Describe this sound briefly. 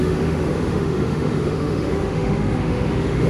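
A motor vehicle's engine running steadily close by in street traffic, a low, even hum.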